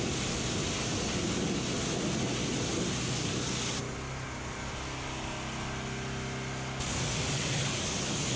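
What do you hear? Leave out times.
Pressure washer jet hissing steadily as it blasts water against a truck's wheels and frame, over a steady low hum.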